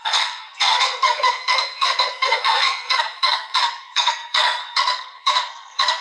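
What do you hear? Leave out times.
Pheasant calling.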